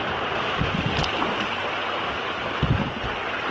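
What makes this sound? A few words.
river rapids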